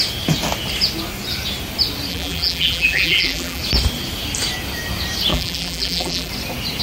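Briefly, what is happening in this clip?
Small birds chirping faintly and repeatedly in short high notes.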